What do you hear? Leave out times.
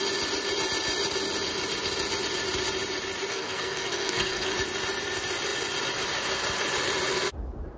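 Makita GA5030R 125 mm angle grinder cutting steel plate, its pitch wavering as the load changes.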